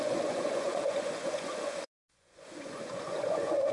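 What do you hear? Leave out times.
Scuba diver's regulator heard underwater.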